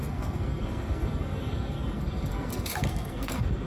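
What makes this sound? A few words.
pottery tools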